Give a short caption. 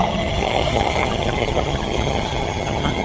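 Underwater water noise with faint high, rising whistles and scattered clicks from a pod of Hawaiian spinner dolphins.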